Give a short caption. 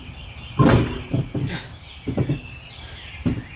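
Birds chirping and trilling.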